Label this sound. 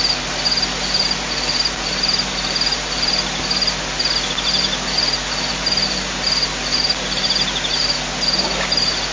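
insects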